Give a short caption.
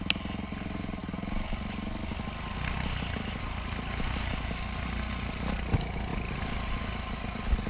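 Dirt bike engine running as the bike rides over rough ground.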